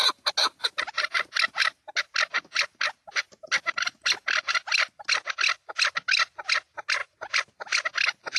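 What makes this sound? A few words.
partridge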